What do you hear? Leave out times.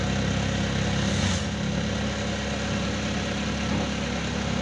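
Small vehicle's engine running steadily on the road, heard from inside its cramped passenger cab.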